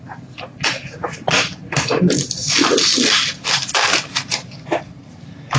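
Trading cards being handled by hand: a string of short clicks and rustling slides as cards are flipped through, sorted and set down, busiest in the middle.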